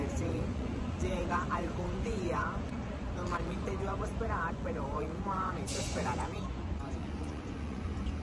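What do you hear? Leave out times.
A woman talking over a steady low rumble.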